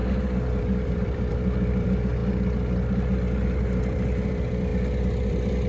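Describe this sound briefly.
1982 Evinrude 15 hp two-cylinder two-stroke outboard running at a steady, even throttle, pushing the inflatable boat along.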